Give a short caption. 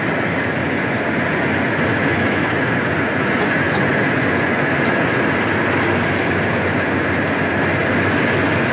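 Preet combine harvester running under load while cutting standing grain: a steady, loud mix of engine and threshing machinery noise with a constant high-pitched whine over it.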